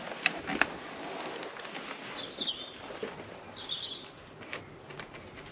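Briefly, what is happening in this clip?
Scattered light clicks and knocks of a motorcycle helmet being handled and put on, over a faint outdoor background.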